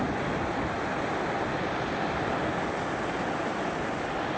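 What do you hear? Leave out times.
Waterfall: a steady, unbroken rush of water falling down a tall rock face.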